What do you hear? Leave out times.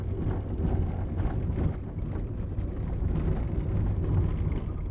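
A four-wheel-drive Jeep driving slowly over a rough gravel trail, heard from inside the cab: a steady engine and tyre rumble with frequent rattles and knocks from the bumpy track.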